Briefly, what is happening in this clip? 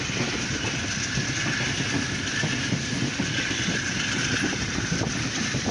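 Passenger train running at speed, heard from aboard a carriage: a steady rumble and hiss of wheels on rail.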